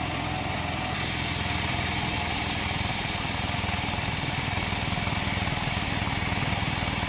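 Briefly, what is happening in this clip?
Large band sawmill running steadily, its blade sawing lengthwise through a teak log.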